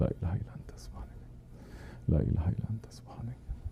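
A man reciting Arabic dhikr formulas in a low, half-whispered voice, in two short phrases with a pause between them.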